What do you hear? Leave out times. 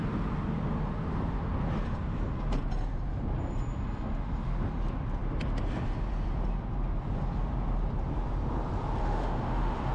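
Street traffic heard from a moving bicycle: a steady low rush of wind and road noise on the microphone, with car engines passing.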